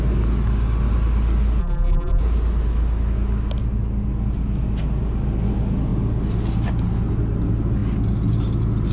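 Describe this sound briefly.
Rollback tow truck's engine running steadily.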